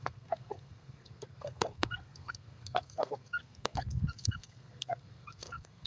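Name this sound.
francolin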